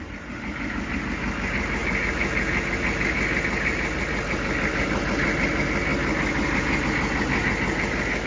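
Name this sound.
truck engine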